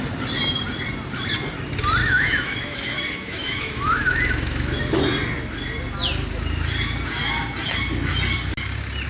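Birds calling: scattered short chirps and whistles, one wavering, one rising and one steeply falling, over a low steady background rumble. A single sharp click comes about seven and a half seconds in.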